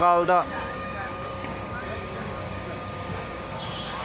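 A man's narrating voice stops about half a second in. The field sound of the street at a building fire follows: a steady noise with a faint steady hum and scattered, distant voices of onlookers.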